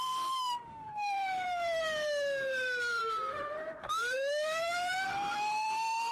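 A loud siren wail, one tone with strong overtones. It slides slowly down in pitch for about three seconds, breaks off briefly, then climbs slowly back up.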